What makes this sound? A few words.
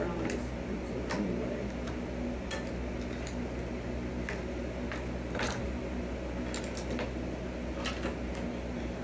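makeup brush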